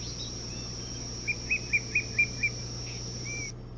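A bird calling in a quick series of six short whistled notes, about four a second, over a steady high-pitched whine and a low hum. The sound cuts out briefly near the end.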